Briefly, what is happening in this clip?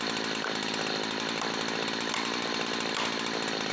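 Husqvarna 3120 chainsaw with a 50-inch bar left idling steadily while an axe pounds felling wedges into the back cut of a big pine.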